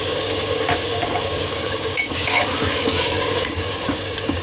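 A steel ladle stirring mutton, onions and whole spices in an aluminium pressure cooker. The wet mix sizzles steadily, and the ladle clinks against the pot a few times.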